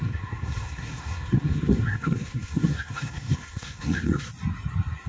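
Irregular low rustling and bumping from movement and handling close to the microphone. Three faint short high chirps come about one and a half, two and a half and four seconds in.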